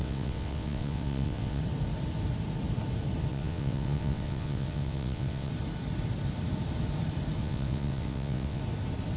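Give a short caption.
Jet airliner cabin noise on landing approach, heard from inside the cabin: a steady low rumble of the turbofan engines and airflow, with a faint steady hum in the upper range.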